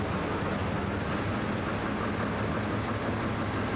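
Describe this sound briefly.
Turbocharged diesel engine of a John Deere Pro Stock pulling tractor idling loudly and steadily at the starting line.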